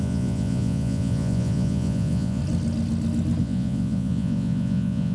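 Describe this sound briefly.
Supercharged square-body Chevrolet C10 short-bed pickup's engine running at low speed as the truck drives slowly past, a deep steady exhaust note with a fast even pulse.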